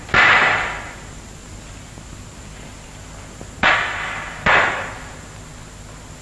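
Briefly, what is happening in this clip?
Wooden fighting sticks clacking together in double-stick fencing.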